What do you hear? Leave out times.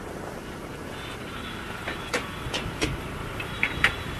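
Motorbikes and scooters running along a narrow bridge lane, a steady wash of small-engine and road noise.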